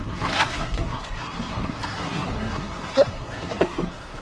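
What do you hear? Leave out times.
Paddles stroking and water rushing along the hull of a two-person racing canoe under way, with a steady rumble of wind on the microphone.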